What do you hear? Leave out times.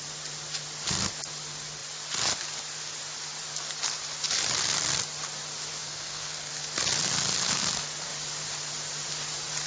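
Dragonfly wings fluttering in repeated bursts: two brief flutters.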